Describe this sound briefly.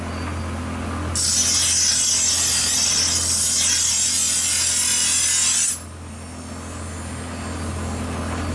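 Steel sword blade ground on a spinning grinding wheel.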